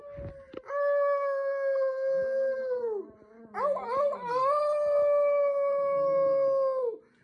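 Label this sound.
dog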